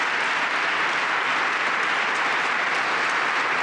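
A large seated audience applauding steadily, a dense wash of many hands clapping.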